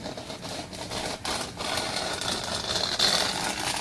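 Fingernails scratching and rubbing on the glittery rim of an egg-shaped Easter plaque: a dry, scratchy sound that becomes more continuous and louder in the second half.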